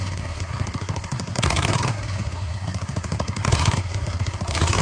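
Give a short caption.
Andover auxiliary power unit engine from a WWII B-29 bomber, running on a temporary fuel tank.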